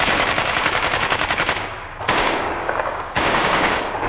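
Automatic gunfire from a mobile shooting game: one fast burst of rapid shots lasting about a second and a half, then two separate blasts that each trail off in an echo.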